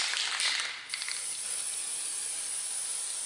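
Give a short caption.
Aerosol can of anti-seize high-temperature spray grease being sprayed onto a wheel hub face.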